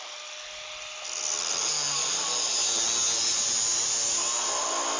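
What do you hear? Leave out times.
Handheld angle grinder grinding thin-walled square steel tube. Two long passes of loud grinding are heard, with the motor spinning freely in between.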